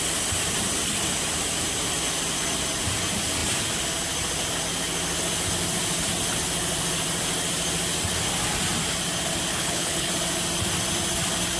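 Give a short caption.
Packing machinery in a factory workshop running steadily: a continuous mechanical hum and hiss with a few steady tones.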